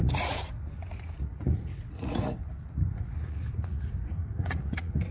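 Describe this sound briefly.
Steel brick trowel and blue engineering bricks: irregular short scrapes and taps as bricks are set into mortar and bedded down, over a low steady hum.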